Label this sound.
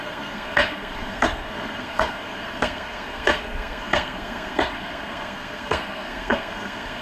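wood chopping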